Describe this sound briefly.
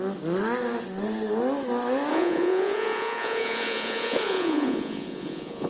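Stunt motorcycle engine revving in repeated short rising and falling blips.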